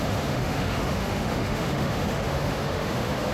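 Steady rushing of fast-flowing floodwater, an even noise that holds at the same level throughout.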